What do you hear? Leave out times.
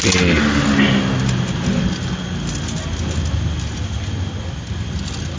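Bonsai wire being drawn off a loose coil and wrapped around a ficus branch by hand: light metallic jangling and rustling of the wire.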